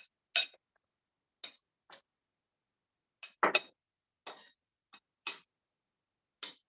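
A metal utensil clinking against a dish: about eleven short, sharp clinks at irregular intervals, with a heavier knock about three seconds in.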